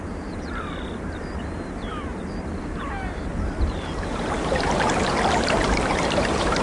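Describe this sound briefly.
Birds calling outdoors, a string of short falling cries that fades in over a low steady rumble.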